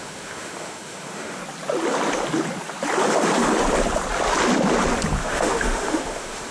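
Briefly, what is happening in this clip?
Someone wading through a shallow stream, water sloshing around the legs in a surge with each stride. The strides come in runs with quieter pauses between, over the steady rush of the stream.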